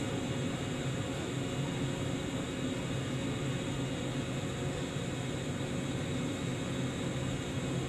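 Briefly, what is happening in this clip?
Underfloor equipment of a stationary Tobu 6050 series electric train running: a steady hum with fixed high whining tones.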